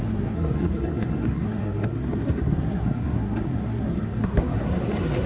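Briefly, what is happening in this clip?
Boat motor running with the jon boat under way, its steady drone mixed with wind and water rush on the microphone.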